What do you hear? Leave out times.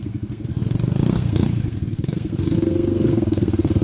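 Dirt bike engine running while it is ridden along a rough trail, its pitch rising and falling as the throttle is opened and eased, with scattered knocks and rattles from the bike over the bumps.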